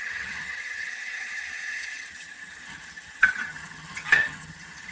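Kitchen tap water running into stainless steel measuring cups, a steady hiss that slowly fades, then two sharp metallic clinks of the measuring cups, about three and a half seconds in and again a second later, the second one ringing briefly.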